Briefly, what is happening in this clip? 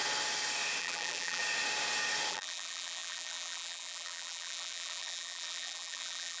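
Belt sander with a wooden knife-handle scale held against its belt: a steady, loud abrasive hiss of wood being ground.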